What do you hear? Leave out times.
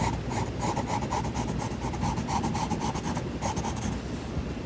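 Pencil scratching on paper in quick sketching strokes, faint, in runs broken by short pauses.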